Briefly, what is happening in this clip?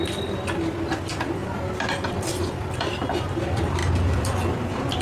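Close-up eating sounds: scattered soft clicks and smacks of chewing and of fingers and cutlery working food on the plates, at an uneven pace.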